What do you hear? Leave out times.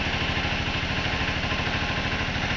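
Steady mechanical hum, like an engine running at idle, with a constant low drone underneath.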